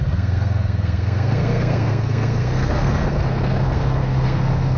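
Snowmobile engine running under throttle while riding along a snow trail; the engine note rises slightly about one and a half seconds in, then holds steady.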